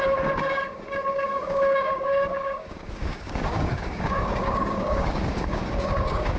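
Wet disc brakes on an electric mountain bike squealing with a steady high tone under braking on a descent, cutting out about two and a half seconds in and coming back a second and a half later, over rumbling tyre and trail noise.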